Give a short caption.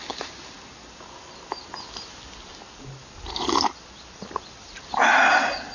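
Someone sipping a drink from a wooden cup.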